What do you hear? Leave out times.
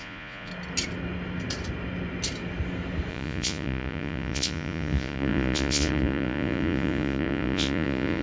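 Flat steel plates clinking sharply now and then as they are handled and stacked, over a steady machine hum.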